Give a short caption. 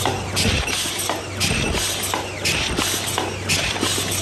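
MG-HC60 double-wall paper cup machine running at production speed: a steady, regular clatter of mechanical clicks and knocks over a low hum.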